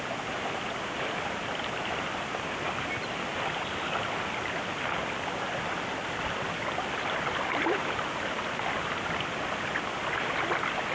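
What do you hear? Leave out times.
A mountain creek flowing over shallow gravel riffles, a steady hiss of running water.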